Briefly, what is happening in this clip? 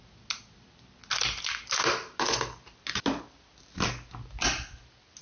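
Small neodymium magnetic balls clicking and snapping against each other as they are pressed onto a magnetic-ball sculpture, in scattered clusters of sharp clicks.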